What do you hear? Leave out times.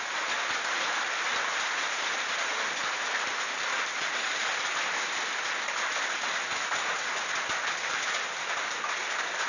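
Heavy rain mixed with hailstones falling on corrugated metal roofing: a dense, steady, loud rush of countless small hits that keeps up without a break.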